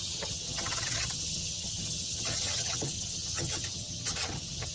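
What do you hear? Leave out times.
Scattered clicks and knocks of a screwdriver and hands working at a car's plastic lower dashboard trim, over a steady background hiss and low hum.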